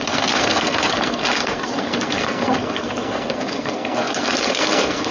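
Frozen mixed vegetables poured from a plastic bag into a metal skillet, the small hard pieces landing in a rapid stream of clicks and rattles, with the bag crinkling.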